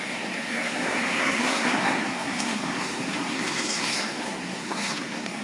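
Shallow stream water running steadily, a continuous rushing hiss that swells slightly in the middle.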